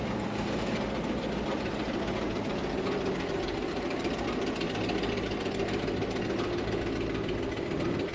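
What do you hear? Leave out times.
Three-phase electric grain conveyor running with grain flowing through it into a sack: a steady, dense rattle over a low motor hum.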